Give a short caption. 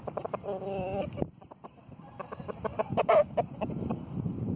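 Roosters crowing.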